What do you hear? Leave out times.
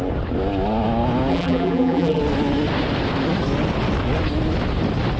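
KTM 150 SX two-stroke motocross bike engine revving hard, its pitch climbing and falling again and again as the throttle opens and closes, over a steady rush of noise.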